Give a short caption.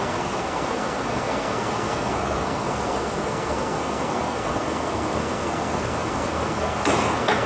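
Metal hammer blows on steel wire rope held in a bench vise, struck while working a Flemish eye splice.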